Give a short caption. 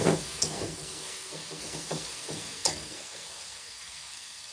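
Bathua greens with brinjal and peas sizzling as they fry in a steel wok, with clicks and scrapes of a spatula stirring them.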